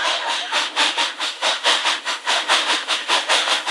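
Miniature railway steam locomotive chuffing in a fast, even beat of about six or seven exhaust puffs a second as it hauls the train along.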